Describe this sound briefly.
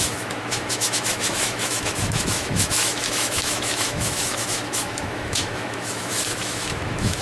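Round applicator pad rubbed back and forth along a tooled leather belt strip.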